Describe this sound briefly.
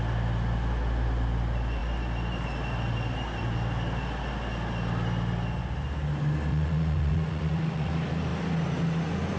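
East Midlands Railway intercity diesel train's engines running as the train moves slowly along the platform.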